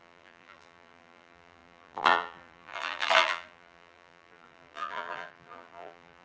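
Kitchenware clinking and clattering: a plastic jar funnel lifted off a glass jar and set down into a ceramic bowl, then a metal lid screwed onto the glass jar with a few softer clinks about five seconds in.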